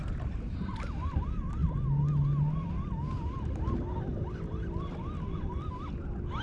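A high siren-like warbling tone, swinging up and down several times a second for about five seconds, over a steady low rumble; a short low hum sounds about two seconds in.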